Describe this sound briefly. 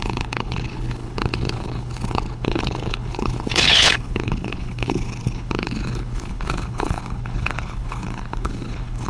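A domestic cat purring steadily and close.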